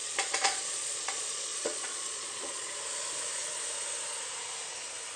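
Marinated potatoes and onions going into hot mustard oil and tomato purée in an aluminium pressure cooker, sizzling steadily. A few light clinks sound in the first two seconds as the food is tipped in.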